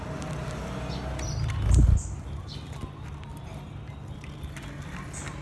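Caged sunbirds bathing in a shallow water bowl: short high chirps now and then, light splashes and wing flutters, and one loud low thump about one and a half seconds in.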